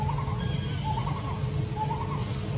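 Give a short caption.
Steady low rumble of a running vehicle engine.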